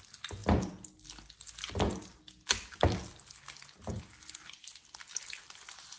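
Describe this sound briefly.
Thick glossy slime being squeezed, stretched and folded by hand: irregular wet squelches and sticky pops.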